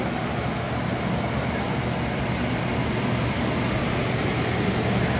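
Steady whooshing hum of electric fans running, growing a little louder near the end.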